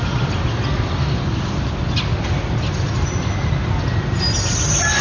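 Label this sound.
rooster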